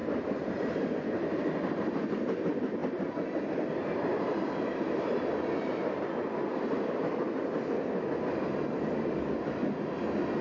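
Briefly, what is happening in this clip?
Freight cars of a CN manifest train (covered hoppers, lumber-loaded flatcars and tank cars) rolling past close by. Their steel wheels make a loud, steady rolling rumble on the rails.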